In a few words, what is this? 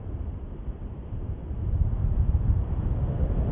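wind noise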